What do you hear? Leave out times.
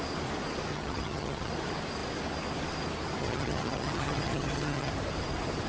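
Waterfall ambience: the steady rush of falling water, with a faint steady high tone throughout.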